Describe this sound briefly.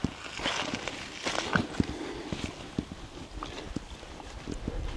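Footsteps on rock and gravel: irregular taps and scuffs, bunched in a few short runs.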